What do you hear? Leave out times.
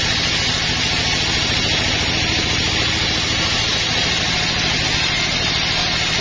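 Band sawmill running steadily, its band blade cutting lengthwise through a log: a machine drone under a continuous sawing hiss.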